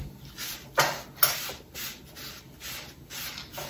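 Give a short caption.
A few scattered knocks and clicks of things being handled on a kitchen counter.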